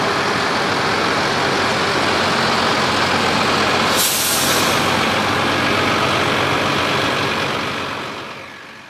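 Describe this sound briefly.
Renault lorry's diesel engine running as the tractor unit and low-loader trailer move off.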